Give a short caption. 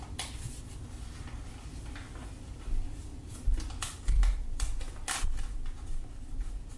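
Origami paper crinkling and rustling as it is folded and creased by hand into a masu box, with irregular crisp crackles.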